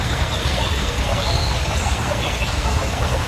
Soundscapes > Nature
r20 babbling brook, birdies, morning dove
Babbling creek in my woods. Birdies chatting. Morning Dove. North Georgia, United States. Spring. Recorded on April 7th, 2025 with iPhone 11, version 16.2 using Voice Memos application. No additional microphones, mufflers, or devices. No modifications or edits. Pure sound. Pure nature.
stream, dove, brids, field-recording, woods, relaxing